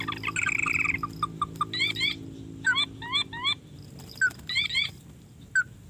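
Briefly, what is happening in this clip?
Crakes (burung tikusan) calling.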